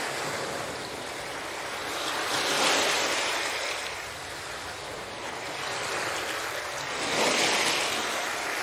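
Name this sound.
ocean waves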